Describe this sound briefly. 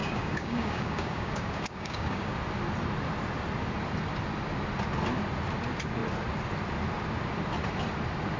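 Steady whooshing cabin noise inside a Boeing 787-8 airliner waiting for take-off, with a few sharp clicks and taps as the plastic seat-back entertainment handset is handled and pulled from its cradle.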